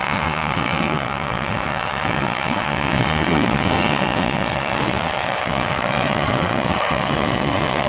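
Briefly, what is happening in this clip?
Airbus A340-300 jet engines running loud on the landing rollout.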